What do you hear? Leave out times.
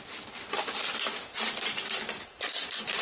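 Cardboard toy box and its packaging being picked at and pulled open by hand: irregular clicks, scrapes and crinkles.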